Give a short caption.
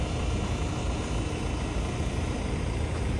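Steady low rumble of a road vehicle running, with no sharp knocks or changes.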